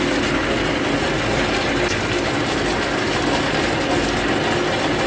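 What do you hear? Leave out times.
Peanut color sorter machine running, a steady loud mechanical noise with a dense fine rattle of peanut kernels pouring from its outlet chutes.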